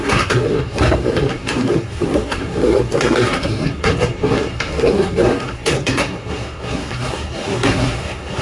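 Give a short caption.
Handling noise from a brass French horn: hands gripping and rubbing its tubing and bell, with irregular small knocks, clicks and rustles.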